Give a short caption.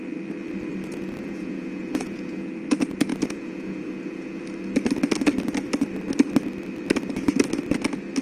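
Computer keyboard and mouse clicking.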